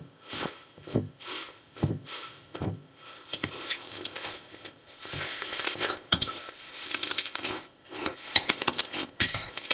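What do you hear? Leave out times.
Slime being pressed, squeezed and stretched by hand, giving dense, irregular crackling pops and sticky tearing sounds.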